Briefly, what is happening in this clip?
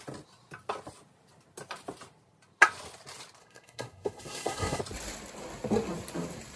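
Cardboard packing and plastic wrap being handled in a shipping box.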